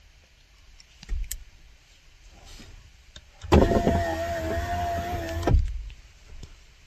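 Car's electric power window motor running for about two seconds, a steady whine with the glass sliding in its channel, stopping with a clunk. A brief soft knock comes earlier, about a second in.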